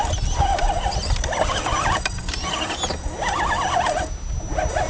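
Electric motor and drivetrain of an Axial SCX10 radio-controlled rock crawler whining as it climbs, the pitch rising and falling several times a second as the throttle is worked, dropping out briefly twice.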